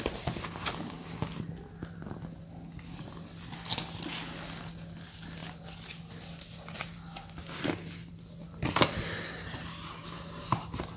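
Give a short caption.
Deflated vinyl beach balls being handled, the thin plastic crinkling and rustling in uneven bursts with small clicks.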